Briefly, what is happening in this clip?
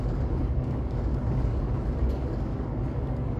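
Steady cabin rumble inside a Solaris Trollino 12 IV electric trolleybus as it runs, with scattered light clicks and rattles.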